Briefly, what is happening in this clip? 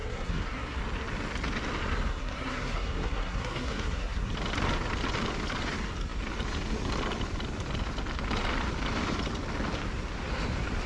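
Wind buffeting the microphone and the rattle of a mountain bike rolling over rough trail at speed: a loud, continuous rush with frequent small knocks.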